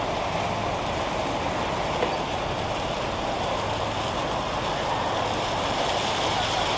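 Automatic bus wash running, its large rotating brushes scrubbing a minibus as it moves through; a steady, even machine noise.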